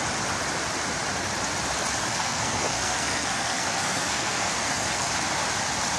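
Fast-flowing floodwater rushing and churning: a steady, even rushing noise.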